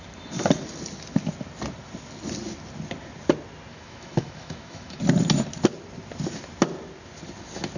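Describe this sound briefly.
Electric fan motor parts (rotor on its steel shaft, stator and wiring) handled by hand during disassembly: irregular clicks and knocks of metal and plastic.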